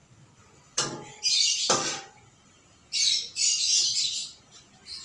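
Metal spatula scraping and knocking against a wok during stirring: three sharp knocks, about a second in, about two seconds in and near the end, with longer scraping strokes between them.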